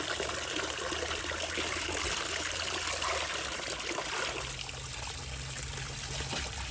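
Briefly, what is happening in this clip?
Water pouring from a stone spout into a filled enamel basin, splashing as hands wash in the stream. It runs steadily, its loudness shifting several times.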